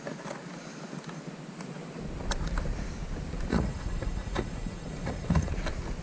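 Kayak handling sounds: wind rumble on the microphone begins about two seconds in, with a few scattered knocks and clicks, two sharp ones close together near the end.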